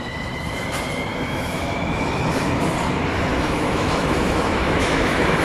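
Metro train accelerating away from a station, heard from inside the car: a thin whine rising slowly in pitch over a running rumble that grows steadily louder.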